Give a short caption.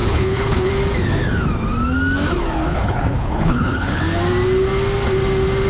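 Drift car's engine heard from inside the cabin on a drift run.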